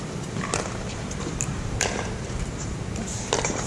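Several sharp, irregularly spaced pops of pickleball paddles striking the hard plastic ball, over a steady low background hum.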